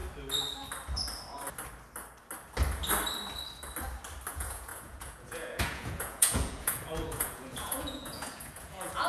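Table tennis balls being struck by bats and bouncing on tables, heard as a scatter of sharp clicks in a hall where several tables are in play, with voices in the background.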